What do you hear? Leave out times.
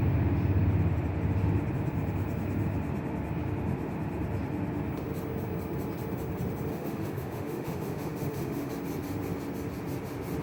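Graphite pencil scratching on sketchbook paper in rapid shading strokes, over a steady low hum.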